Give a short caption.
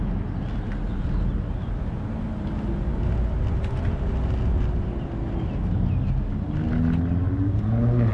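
Road traffic on a city street: a steady low rumble of passing cars.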